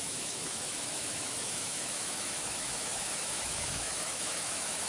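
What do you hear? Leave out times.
Rushing water of a rocky forest stream and small waterfall.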